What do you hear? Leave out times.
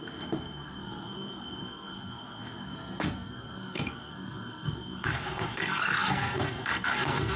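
Spoon stirring vegetables and broth in a stainless steel soup pot.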